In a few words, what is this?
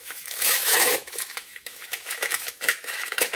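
food packet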